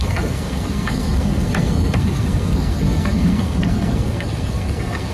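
Steady rain falling, with a low rumble underneath and scattered light ticks.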